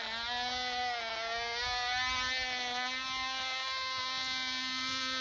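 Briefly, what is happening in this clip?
Cox Pee-wee .020 two-stroke glow engine buzzing at high revs on a free-flight model airplane as it climbs away after launch.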